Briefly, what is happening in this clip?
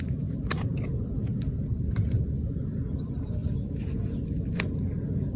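Small scissors snipping and crunching into a shrivelled red chilli pepper pod.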